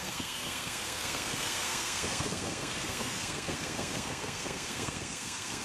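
Indian Railways WAM-4 electric locomotive and its coaches running past at speed, a steady rumble, a little louder about two seconds in. Rain hiss and wind buffeting the microphone run over it.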